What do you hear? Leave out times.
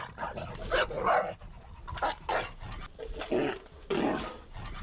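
A dog barking repeatedly in short, irregular barks.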